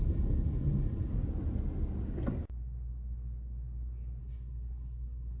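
Low, steady car-cabin rumble around a pet carrier, with a cat meowing once at the very start. About two and a half seconds in, the sound cuts abruptly to a quieter steady low room hum with a few faint ticks.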